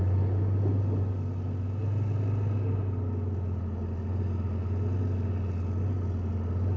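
Steady low rumble of motor vehicles, a deep even engine hum with a faint haze of noise above it, cutting off suddenly near the end.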